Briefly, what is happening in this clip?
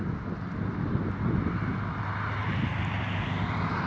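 Early-1960s Chevrolet pickup truck driving slowly past, its engine running at low speed under a steady hiss of road and tyre noise that swells as it comes closer.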